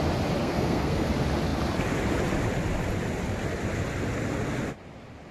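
Steady rush of flowing river water, which drops suddenly to a much quieter hiss about four and a half seconds in.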